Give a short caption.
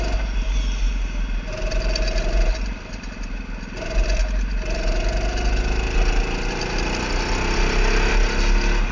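Go-kart driven around a track, its motor note rising and falling in pitch as it speeds up and slows for the corners, over a heavy low rumble.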